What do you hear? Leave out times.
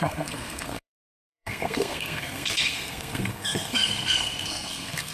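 Birds calling from the mangroves: a few short high chirps and a quick run of high notes.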